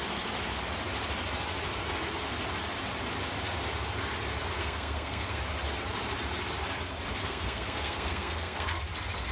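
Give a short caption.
Big Thunder Mountain Railroad mine-train roller coaster running along its track, heard from a seat on the train: a steady rumble and clatter.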